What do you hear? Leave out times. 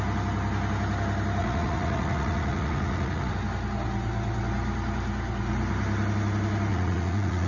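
Diesel engines of earthmoving machines, a mini bulldozer and dump truck, running steadily under work. The sound shifts abruptly a few times.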